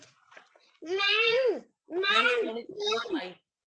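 A child's voice over a video-call connection, speaking in three short high-pitched bursts with rising and falling pitch.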